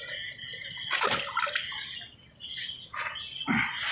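A homemade rubber-powered bamboo fish gun fired into shallow pond water: one sharp snap and splash about a second in as the arrow is released, then a softer splash near the end. Faint chirping throughout.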